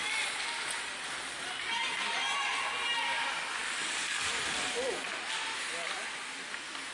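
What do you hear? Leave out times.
Ice hockey game heard from the stands: a steady hiss of skates on the ice under the background chatter of spectators, with scattered sharp knocks of sticks and puck.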